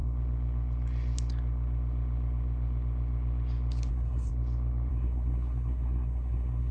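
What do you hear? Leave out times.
Steady low electrical hum running under the recording, with a few faint soft hisses and light clicks.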